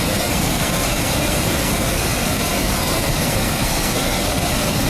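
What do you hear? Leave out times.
Steady rushing of fast river water flowing over rocks below a dam, an even noise with no separate splashes.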